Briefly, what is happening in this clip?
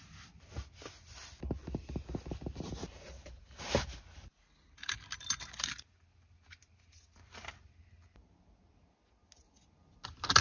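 Scattered rustling, scraping and light knocks of someone getting dressed and moving about in a camper van.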